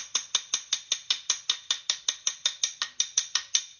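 Small hammer tapping a steel pin into the action of a Boito Miura 1 shotgun: quick, even metallic taps, about five or six a second, driving the pin through and pushing the slave pin punch out the other side. The tapping stops shortly before the end.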